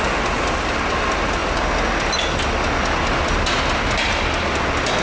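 Diesel engine of a wheel loader running steadily, with a few light knocks in the second half.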